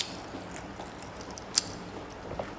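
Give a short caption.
Close-up mouth sounds of a man chewing rice with pork and dry bamboo shoot.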